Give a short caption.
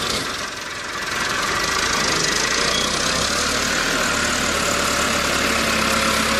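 Massey Ferguson 375 tractor's four-cylinder diesel engine running under load while its front blade pushes soil.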